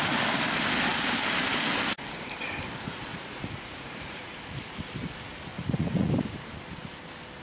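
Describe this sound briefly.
A car passing on a wet, slushy road.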